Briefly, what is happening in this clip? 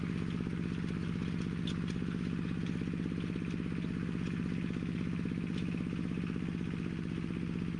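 Engine of a homemade minitractor built from a walk-behind tractor, running steadily under load as it drags cultivator tines through wet, heavy soil. The tone shifts slightly a few times.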